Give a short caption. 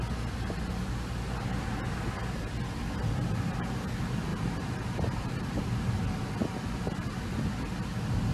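Steady low drone and rumble of a car driving, heard from inside the cabin, with road and ventilation hiss on top.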